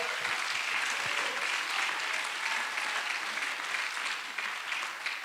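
Congregation applauding: a dense patter of many hands clapping that eases off near the end.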